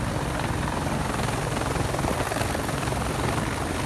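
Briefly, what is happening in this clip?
Rescue helicopter hovering low overhead during a cable hoist: loud, steady rotor beat and turbine engine noise.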